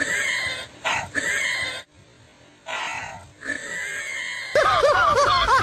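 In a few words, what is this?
blowing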